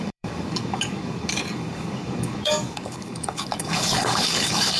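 A spoon stirring a thick, oily spice-and-yogurt marinade in a steel bowl, with light clinks of metal on the steel and one sharp clink about halfway through. Near the end comes a stretch of wet stirring and scraping.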